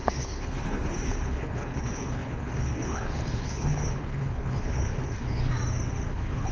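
Crickets chirping: short trilled chirps repeating about every two-thirds of a second. A single sharp click sounds just under half a second in.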